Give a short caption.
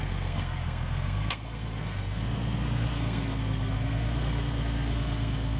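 Jeep Wrangler TJ's 4.0-litre straight-six engine running at low revs as it crawls up rock ledges.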